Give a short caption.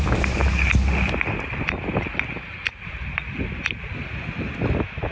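Hammer tapping a stone nodule to split it open and expose the ammonite inside.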